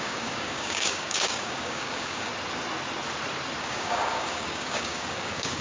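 Steady hiss of falling rain, with a few sharp taps: a cluster about a second in and single ones near the end.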